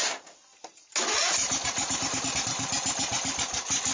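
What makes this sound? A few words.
mower engine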